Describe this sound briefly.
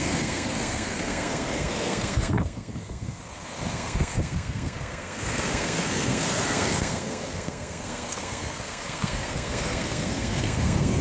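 Lake Ontario waves, with wind buffeting the phone's microphone as a gusty low rumble.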